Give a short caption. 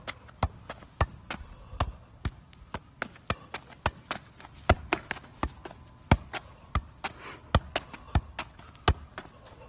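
A ball juggled keepy-uppy with the feet and knees.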